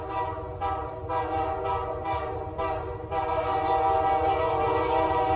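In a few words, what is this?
freight train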